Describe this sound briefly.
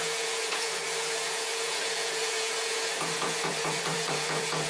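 Electric air blower feeding a coal forge, running with a steady humming whine.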